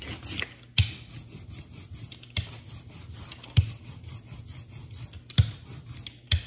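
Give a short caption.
Rubber brayer rolled back and forth over printing ink on a plate, a sticky, rasping roll.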